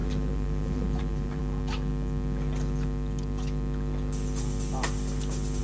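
A steady low hum with a few faint clicks scattered through it.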